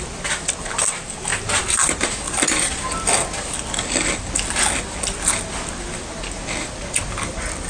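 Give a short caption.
A person eating with a metal spoon from a plate: chewing, with irregular sharp clicks and scrapes of the spoon against the plate.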